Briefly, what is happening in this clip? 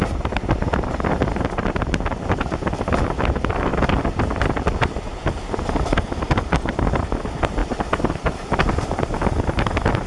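Wind buffeting the microphone held out of the window of a moving steam-hauled train, over the steady running rumble of the coaches on the track, with frequent small clicks and rattles.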